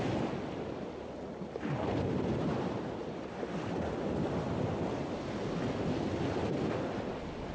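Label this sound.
ocean waves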